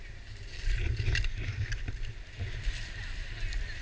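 Skis hissing and scraping over snow, with wind rumbling on the action camera's microphone and a few short knocks along the way.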